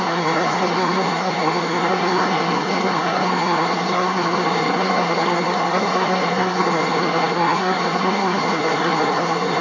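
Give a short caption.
Horizontal boring mill running steadily, its rotating head turning down the worn front journal of a gearbox input shaft so a sleeve can be pressed on. It is a steady machine hum with several steady tones.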